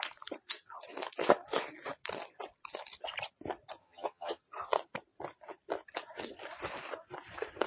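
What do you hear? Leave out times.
Close-miked eating.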